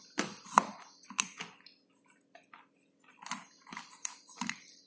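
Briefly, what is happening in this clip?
Slate pencil being bitten and chewed.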